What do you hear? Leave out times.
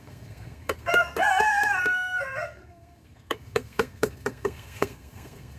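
Wooden mallet tapping a carving chisel into wood, sharp knocks coming in quick clusters.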